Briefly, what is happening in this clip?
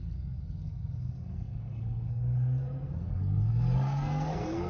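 In-cabin sound of a Chevrolet Camaro ZL1's supercharged 6.2-litre V8 driving in traffic.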